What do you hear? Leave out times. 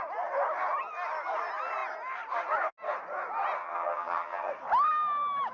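A team of sled dogs barking, yelping and howling all at once in a dense, loud chorus: the excited clamour of huskies eager to run.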